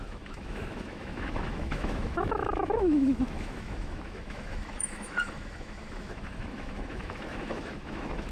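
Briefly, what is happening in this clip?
Mountain bike rolling down a dusty dirt trail: tyre noise and wind rumble on the helmet camera, with rattling and clicking from the bike.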